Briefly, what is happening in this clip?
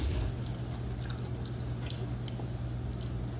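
Close-up mouth sounds of a man biting and chewing pizza, with scattered small wet clicks, over a steady low hum.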